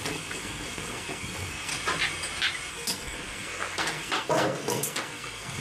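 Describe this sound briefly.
Bedding being stuffed by hand into a top-loading washing machine drum: fabric rustling and handling, with scattered sharp clicks and knocks against the machine, over a steady hiss.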